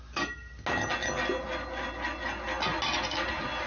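Glass mason jar of water being handled: a sharp clink, then a steady clinking, scraping rattle of glass for about three seconds that stops abruptly near the end.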